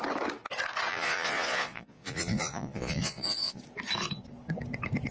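Irregular scraping, rustling and small clicks of household items being handled on a counter, with a short high ring about three and a half seconds in.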